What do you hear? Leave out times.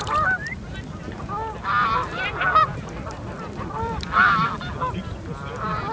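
A flock of geese honking: many short calls, one after another and overlapping.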